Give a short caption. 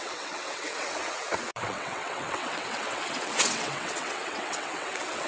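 Surf washing on the shore, a steady hiss of breaking waves, with a few short knocks and rustles.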